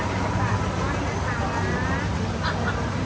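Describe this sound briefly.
A steady low engine hum runs under people's voices and chatter.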